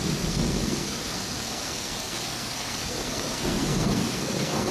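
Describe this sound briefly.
Wind buffeting the camera's microphone: a loud, uneven low rumble that swells and fades, over a steady hiss.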